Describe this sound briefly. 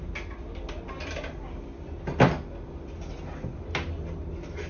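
Clicks and knocks of rummaging in a storage cabinet for another charging cable.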